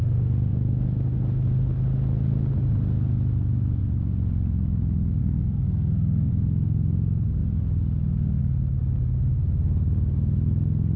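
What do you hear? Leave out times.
Harley-Davidson CVO's V-twin engine running steadily under way, its pitch shifting a little up and down with the throttle, over a hiss of wind and road noise.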